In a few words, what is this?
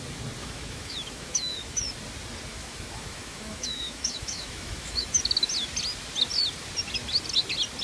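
songbird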